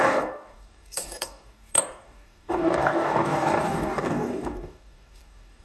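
Small metal lighter parts being worked with hand tools: a sharp scrape at the start, a few sharp metallic clicks, then a longer scrape of about two seconds.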